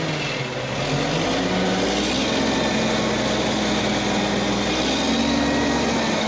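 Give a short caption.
Natural-gas (LNG) engine of a 1994 WhiteGMC WX-64 garbage truck being revved while parked.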